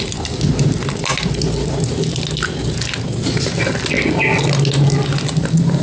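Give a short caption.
Soaked, mushy bar soap being squeezed and kneaded by hand in a bowl: wet squelching and crackling, with irregular sharp squishes.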